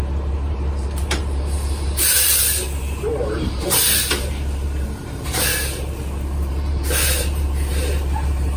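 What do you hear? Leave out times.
Inside a moving city transit bus: the engine drones steadily and low, with several short hisses of air from the bus's air brakes.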